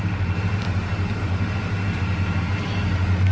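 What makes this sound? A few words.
hum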